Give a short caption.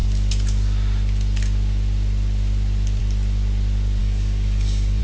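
Steady low mains hum, with a few scattered faint clicks from a computer keyboard and mouse.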